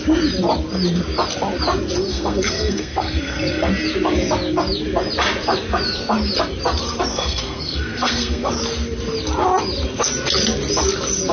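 Chickens clucking softly close to the microphone, with a steady run of faint, quick, high falling chirps behind them.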